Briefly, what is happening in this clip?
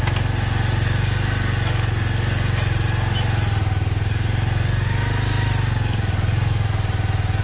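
Motorcycle engine running steadily while the bike is ridden, its pitch rising and falling slightly.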